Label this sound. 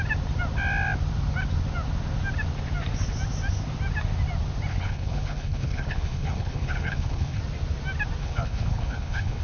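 quail call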